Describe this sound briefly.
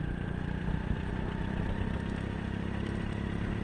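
Go-kart engines running on the track without a break, their pitch rising and falling as the karts speed up and slow through the corners.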